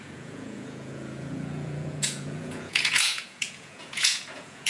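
A gas blowback airsoft pistol being charged from a green gas can with a low buzzing hiss that swells for about two seconds. Then comes a sharp click, followed by a string of snappy shots as the pistol fires.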